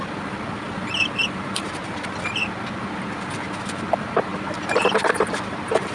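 Handling of a hand vacuum brake-bleeder pump with gauge and clear tubing at a car's brake fluid reservoir: a quick cluster of sharp clicks and knocks about four to five seconds in, over a steady low hum. A few short high chirps about a second in.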